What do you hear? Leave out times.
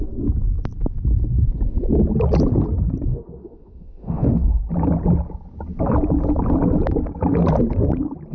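Lake water sloshing and gurgling in irregular surges as a perforated metal-detecting sand scoop is dug into the lake bottom, lifted and shaken to sift out a find. The water is churned right at the scoop-mounted microphone.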